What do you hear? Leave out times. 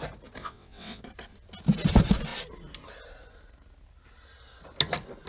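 Handling noises: irregular rubbing and scraping.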